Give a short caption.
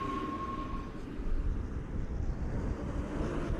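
Wind rumble on the microphone of a moving e-bike, with road traffic passing.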